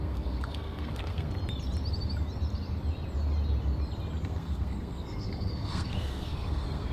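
Outdoor ambience: a steady low rumble with faint bird chirps a few times.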